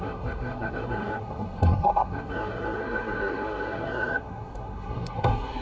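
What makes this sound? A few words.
car horn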